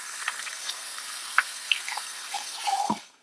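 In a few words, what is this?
water tap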